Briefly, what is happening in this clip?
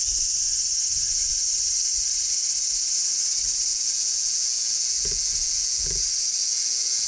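Large brown cicadas shrilling: a continuous, even, high-pitched sizzle that holds steady without a break. A few faint low thuds sound now and then beneath it.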